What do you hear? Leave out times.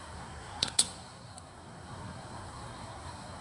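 Light metallic clicks and scrapes of a small screwdriver and a pick working at the C-clip in the top bore of a Ford 6.0L diesel fuel injector.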